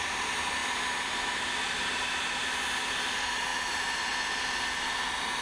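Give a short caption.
Electric heat gun running steadily: an even rush of blown air with a steady whine, as it heats heat shrink tubing over soldered wire splices.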